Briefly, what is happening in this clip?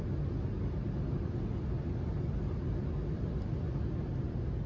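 Cabin noise of a Boeing 737-800 on its landing rollout.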